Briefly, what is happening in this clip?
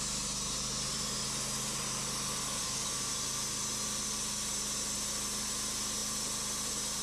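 Bandsaw sawmill's gas engine running steadily under load as the blade cuts along a red oak log.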